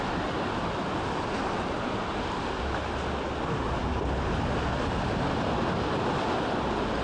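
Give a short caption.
Small sea waves washing steadily onto a sandy beach.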